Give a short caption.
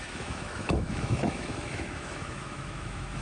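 2004 Chevrolet 2500HD's 6.6 L Duramax turbo-diesel V8 idling steadily.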